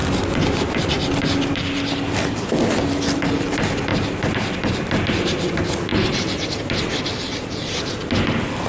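Chalk writing on a chalkboard: irregular taps and short scratches as letters are stroked out, with no speech.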